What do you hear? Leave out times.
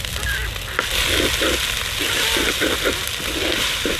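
Garlic and red chilli paste sizzling in hot oil in a clay pot, with a spatula scraping and knocking against the pot as it is stirred.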